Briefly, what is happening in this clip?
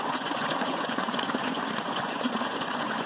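Small mountain creek pouring over a short drop into a shallow pool.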